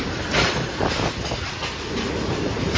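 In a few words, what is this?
train wheels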